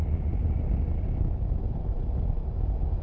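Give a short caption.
Yamaha Tracer 9 GT motorcycle riding at a steady road speed: a continuous heavy rush of engine and wind noise, with a faint high whine that wavers slightly and drops out now and then.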